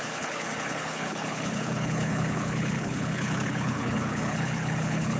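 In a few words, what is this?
tractor engine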